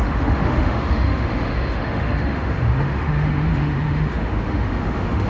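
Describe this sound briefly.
Steady outdoor city ambience: a low, even hum of distant road traffic.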